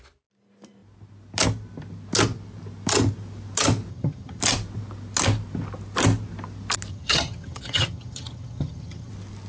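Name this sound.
slime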